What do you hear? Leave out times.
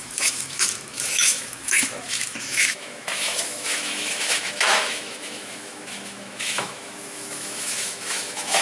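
A fork stirring and scraping an egg and mayonnaise mix in a ceramic bowl.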